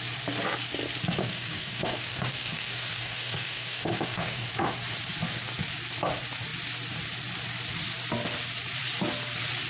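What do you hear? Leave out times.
Sliced mushrooms and onions sizzling in butter in a nonstick skillet, stirred with a wooden spoon that scrapes and knocks against the pan at irregular moments.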